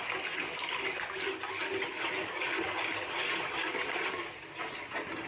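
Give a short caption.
Metal spoon stirring a thin, uncooked batter of rice flour, tapioca starch and coconut milk in a non-stick wok, the liquid sloshing with light scrapes and clicks against the pan as it is mixed smooth before cooking.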